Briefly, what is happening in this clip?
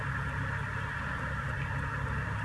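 Tipper truck engine idling steadily with its bed raised.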